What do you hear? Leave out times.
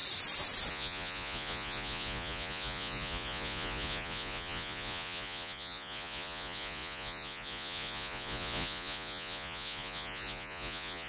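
Scarpavapor shoe-cleaning machine's steam lance blasting a jet of steam, a loud steady high hiss.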